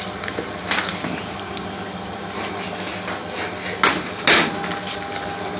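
Chopped salad being mixed in a bowl: soft rustling and light clicks. About three and a half seconds in come two sharp knocks, half a second apart, the second the louder.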